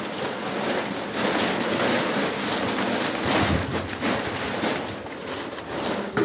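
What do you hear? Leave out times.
Large clear plastic sheet crinkling and rustling in irregular crackles as it is gathered up by hand.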